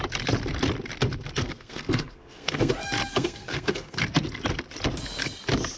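Irregular knocks, thumps and rattles on a plastic fishing kayak as gear is handled aboard, several each second.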